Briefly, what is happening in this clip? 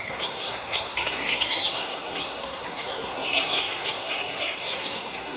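Fieldfare singing.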